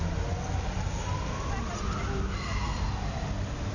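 Distant emergency-vehicle siren wailing: a slow rise in pitch over about two seconds, a fall, then a rise again near the end. Underneath it runs a steady low rumble.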